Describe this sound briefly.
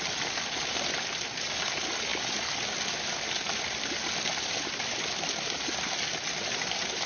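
Water of a shallow stream flowing steadily, a constant even rush.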